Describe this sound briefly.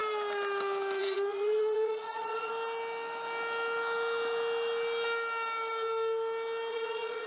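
Table-mounted router running at full speed with a steady high whine.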